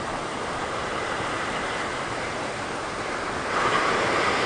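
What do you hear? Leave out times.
Surf washing up on a sandy beach.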